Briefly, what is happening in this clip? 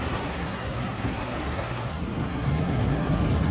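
Ocean surf washing over the rocks, with wind rumbling on the microphone.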